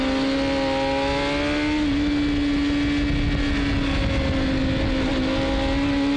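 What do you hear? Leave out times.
Sport motorcycle's engine at high revs on a race track, heard from onboard.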